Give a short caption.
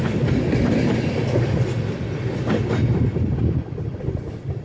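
ÖBB class 1144 electric locomotive and four double-deck Wiesel coaches passing at speed. A steady hum from the locomotive's cooling blowers.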